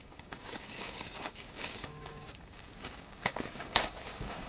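Plastic shrink-wrap being torn and peeled off a CD album, crinkling with scattered sharp crackles, the sharpest a little after three and a half seconds and about four seconds in.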